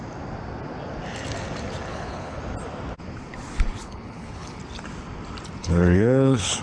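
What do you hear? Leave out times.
Spinning reel cranked in stretches to bring in a hooked fish, its gears giving a steady whirring hum that stops and starts.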